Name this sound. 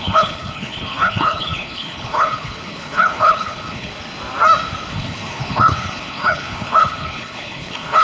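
goose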